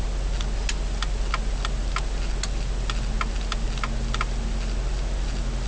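Dodge Caravan turn-signal flasher ticking steadily at about three clicks a second, starting about half a second in and stopping near the end, over the low hum of the idling engine.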